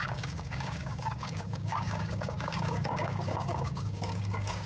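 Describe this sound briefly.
A small brush scrubbing model-car parts in a basin of soapy water.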